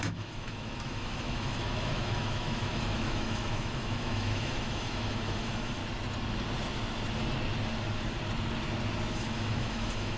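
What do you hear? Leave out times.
John Deere tractor engine running steadily, heard from inside the cab.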